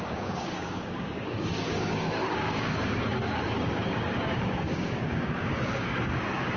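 Steady vehicle noise: a continuous low rumble with no breaks.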